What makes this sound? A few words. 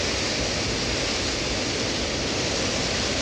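background noise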